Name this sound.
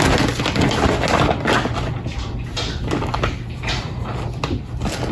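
plastic bag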